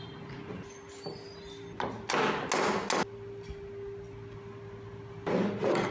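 Wooden toy car parts, the chassis and carved wooden wheels, knocking against each other and the hard floor as they are handled: four sharp knocks about two to three seconds in, then two more near the end.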